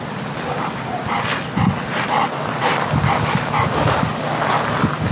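Two dogs scuffling and playing on leash on wood-chip mulch: paws and footsteps crunching irregularly, with a few soft thumps.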